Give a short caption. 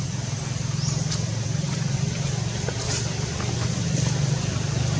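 A steady low hum of a running engine, with a couple of brief high chirps over it.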